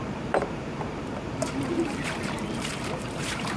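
Two sharp chopping strikes, at the start and just under half a second in, as fish are cut up, followed by faint, irregular water trickling and small splashes as the fish are handled over a bucket.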